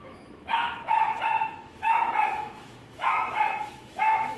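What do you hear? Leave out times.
A dog barking repeatedly.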